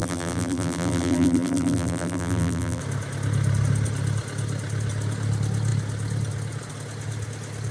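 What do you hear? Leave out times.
New Holland TL70 tractor's diesel engine running, from idle as the tractor starts to drive away.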